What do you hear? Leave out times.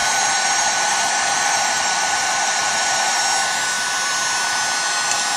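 Handheld heat gun blowing steadily, its fan and hot-air hiss heating an aluminium chainsaw crankcase half around the bearing seat so the case expands for assembly.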